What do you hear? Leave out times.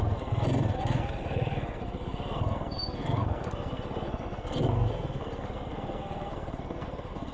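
Motorcycle engine running steadily, heard through a mic inside the rider's helmet, with road and wind noise. Several short loud thumps break through.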